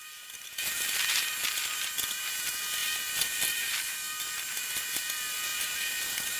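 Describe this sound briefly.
Vibratory plate compactor running as it is worked over a gravel pad.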